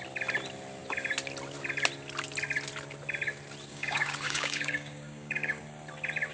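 A short, rapid chirping trill repeated over and over, about three times every two seconds, over a steady low hum.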